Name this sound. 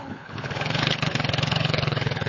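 motorcycle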